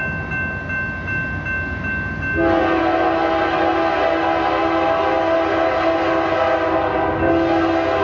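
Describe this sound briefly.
BNSF diesel freight train sounding its chime air horn in long blasts as it nears a grade crossing.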